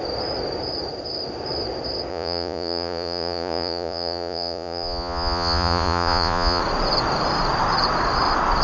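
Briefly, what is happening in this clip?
Crickets chirping in one steady high-pitched trill with an even pulse, over a faint outdoor hiss.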